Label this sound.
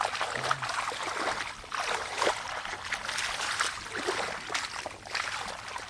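water splashing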